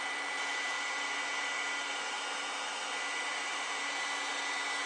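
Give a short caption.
Handheld blow dryer running steadily, a constant fan hiss with a high whine, drying wet watercolour paint on paper.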